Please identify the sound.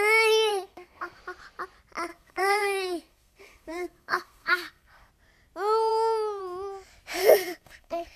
Sound effects > Human sounds and actions
Child Talk V2 1 Year Old Liam Talking Happy + Unhappy Humdrum
Recording of 1 year old sad and happy version 2
cry, baby, child, infant, human